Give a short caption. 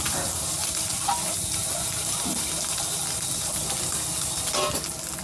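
Hilsa fish roe frying in hot oil in a pan.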